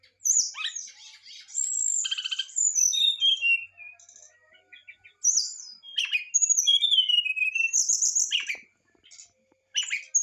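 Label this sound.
flycatcher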